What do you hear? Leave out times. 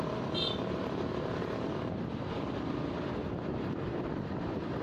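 Motorcycle engine running steadily while riding, mixed with wind rush and the sound of surrounding street traffic.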